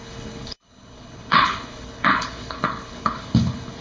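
A tennis ball bouncing on a tile floor: five sharp bounces coming quicker and quicker as it settles, the last one a duller thud.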